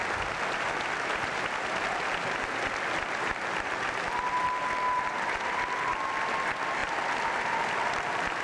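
Large audience applauding steadily, many hands clapping at once. A faint thin held tone rises above the clapping about halfway through.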